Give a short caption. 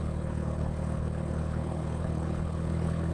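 Yamaha XSR 155's single-cylinder engine and exhaust running steadily while the motorcycle cruises along.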